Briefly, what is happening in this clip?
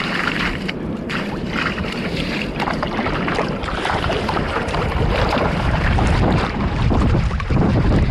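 Water splashing and sloshing against the bow of a Fenn Bluefin-S surfski moving through choppy water, with wind on the deck-mounted action camera's microphone.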